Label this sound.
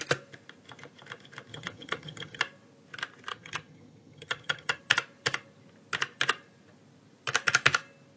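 mechanical keyboard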